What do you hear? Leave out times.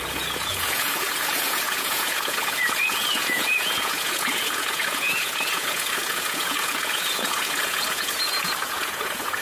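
Water trickling steadily from the spout of a stone mountain fountain.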